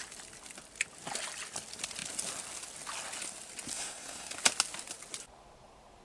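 Bare twigs and branches rustling and snapping as a person forces his way through a dense thicket, with a few sharp cracks, the loudest two just before the sound stops. It cuts off suddenly about five and a half seconds in.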